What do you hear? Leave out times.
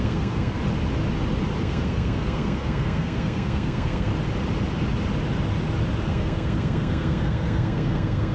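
Heavy farm machinery engine running steadily under load.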